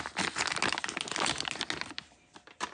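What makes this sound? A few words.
packaging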